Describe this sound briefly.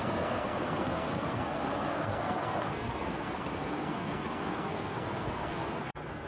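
Mountain creek rushing over rocks and small rapids.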